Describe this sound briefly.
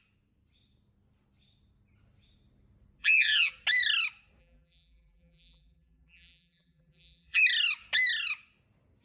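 Alexandrine parakeet squawking loudly.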